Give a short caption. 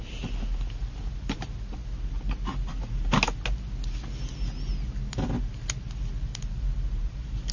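Scattered small metallic clicks and taps as the metal arms of an adjustable-angle welding magnet and a hex key are handled.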